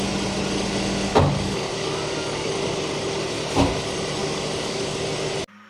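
Car engine idling with a steady hum. A car door shuts with a thud about one and a half seconds in and again about three and a half seconds in, and the engine sound cuts off abruptly about five and a half seconds in.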